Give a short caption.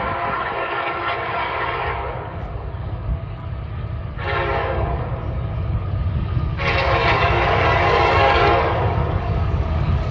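CSX diesel locomotive pair's multi-chime air horn sounding a series of blasts, one short among several long ones, over the growing rumble of the approaching engines.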